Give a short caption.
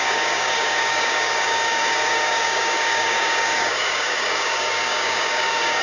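Steady white noise: an even, unbroken rushing hiss.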